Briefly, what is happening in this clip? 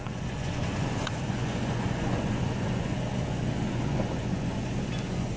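A few sharp clicks over faint background.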